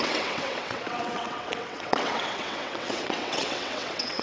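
Soccer ball dribbled on an indoor court floor: scattered light taps and thuds of ball touches and footsteps, a sharper one about two seconds in, with faint voices in the hall behind.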